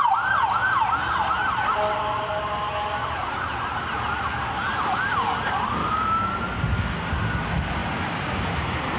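Emergency-vehicle siren going by in a fast yelp, briefly switching to a steady tone about two seconds in. It then slows to a few wide sweeps and ends in one long rising wail that fades away.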